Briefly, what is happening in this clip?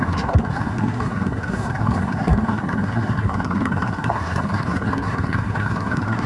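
Small outboard motor idling steadily on an aluminium fishing boat.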